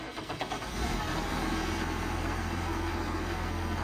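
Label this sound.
tractor engine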